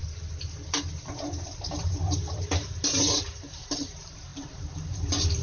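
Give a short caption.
Chopped onion and curry leaves sizzling in hot oil in a metal kadai, with a steel spoon clicking and scraping against the pan as it is stirred.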